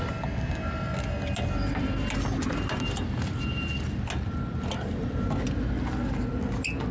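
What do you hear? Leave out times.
Sharp metal clicks and knocks from a make-up air unit's sheet-metal control-panel door being swung shut and its latch handle turned, over a steady low hum.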